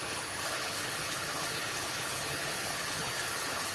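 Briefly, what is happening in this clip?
Steady engine-like hum and hiss of street noise, even throughout, with faint light ticks now and then.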